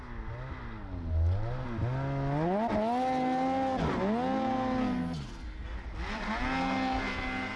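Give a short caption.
Turbocharged two-stroke mountain snowmobile revved hard at close range while ploughing through deep powder.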